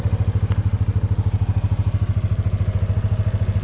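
Single-cylinder four-stroke engine of a 2002 Kawasaki Prairie 300 4x4 ATV idling, a steady, even, fast low pulsing.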